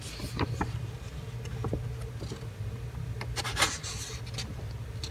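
Paper instruction booklet rustling and rubbing softly as it is handled, with a few light crinkles, the loudest about three and a half seconds in. A steady low hum sits underneath.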